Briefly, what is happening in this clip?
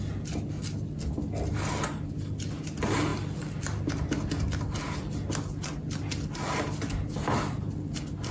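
Soft, scattered rustles and light taps of rubber-gloved hands pressing cookie dough into a metal baking pan, over a steady low hum.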